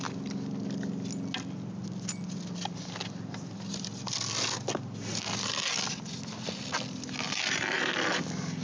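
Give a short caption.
A walking stick held in a Doberman's mouth knocking and scraping along the ground as he drags it: a few sharp knocks.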